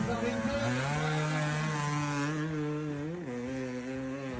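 Enduro motorcycle engine held at high revs under load as the bike climbs a steep mud hill, its pitch wavering slightly, with a brief jump in revs about three seconds in.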